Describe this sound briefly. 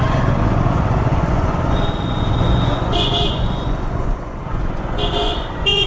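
Steady wind and motorcycle engine rumble while riding through city traffic.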